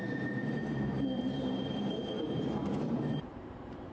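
Train wheels squealing on the rails, a high steady squeal over the rumble of a train, which cuts off suddenly about three and a half seconds in. A quieter, steady background hum follows.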